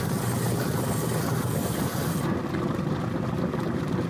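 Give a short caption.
1966 Philco washing machine starting up and running steadily, its motor humming under the churn of water swirling in the tub.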